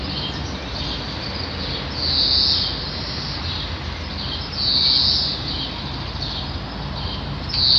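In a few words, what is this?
bird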